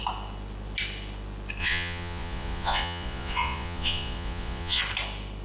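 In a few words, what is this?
computer keyboard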